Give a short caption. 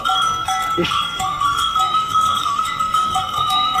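Bells on walking cows clanking and ringing irregularly, with many short overlapping notes.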